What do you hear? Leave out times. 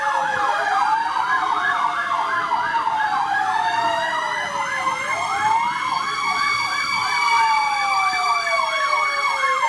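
Fire truck sirens sounding together.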